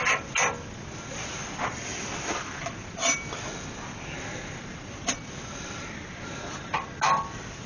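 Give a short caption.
Irregular sharp clicks and short scratchy strokes from marking out an ash bowl on a stopped lathe: a pencil drawn along the tool rest across the rim while the bowl is stepped round on the lathe's 24-position indexing plate.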